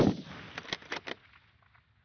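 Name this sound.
rifle shot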